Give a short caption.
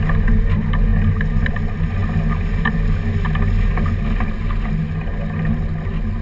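Water rushing and splashing along the hull of a heeled sailboat under way, with wind buffeting the microphone and a few sharp knocks scattered through.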